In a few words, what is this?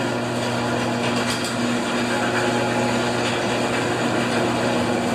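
garage door opener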